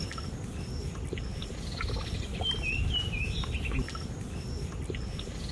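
Rural outdoor ambience: an insect chirping in a steady, regular pulse, a bird calling a short run of a few falling notes about two and a half seconds in, and scattered faint clicks.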